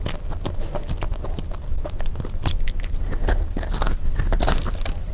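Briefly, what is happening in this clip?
Close-miked chewing and crunching of a crisp, chocolate-dipped sandwich cookie: a steady run of small crackling crunches and mouth sounds.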